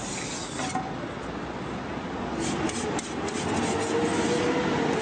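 Steady street traffic noise. Over the last couple of seconds a passing vehicle's engine note rises and falls. A metal spatula scrapes across the hot griddle in short strokes as the egg crepe is loosened and folded.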